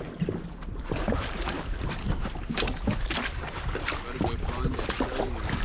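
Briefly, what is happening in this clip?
Small waves slapping and lapping irregularly against the hull of a drifting jet ski, over a steady low wind rumble on the microphone.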